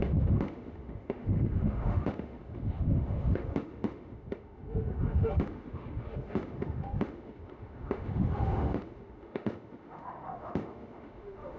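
Aerial fireworks bursting: an irregular string of sharp bangs, about one or two a second.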